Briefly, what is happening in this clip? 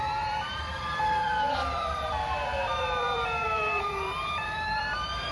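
Sirens of several fire trucks and police cars passing, many wails rising and falling over one another.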